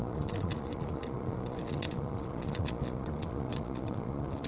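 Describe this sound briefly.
Two cats crunching dry kibble from bowls: a scatter of small, sharp crunches over a steady low background rumble with a faint constant hum.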